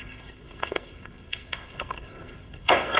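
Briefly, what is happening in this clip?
A hand tool working at a plastic mounting point inside a car headlight housing as the projector bracket is freed.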